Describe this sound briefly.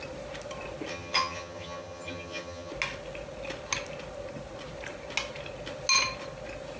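Metal spoon clinking against ceramic bowls and plates while eating, with scattered small clicks and quiet chewing of a fried spring roll.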